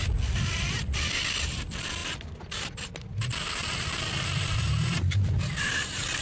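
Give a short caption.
Power drill boring a line of holes through a battery busbar to cut it apart, running in short runs with brief stops as the bit moves from hole to hole, with a whine from the bit cutting metal.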